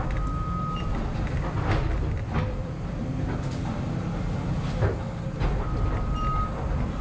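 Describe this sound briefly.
Cat excavator's diesel engine running steadily under load, heard from inside the cab, as the hydraulic arm works.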